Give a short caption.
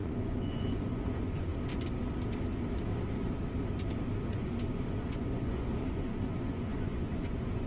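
Combine harvester running steadily while harvesting soybeans: a constant loud machinery drone with a faint steady whine.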